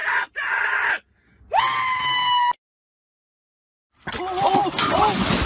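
A person's scream rises and is held for about a second, then cuts off into silence. After about a second and a half, water splashes as someone goes in beside a dock, with shouting voices over it.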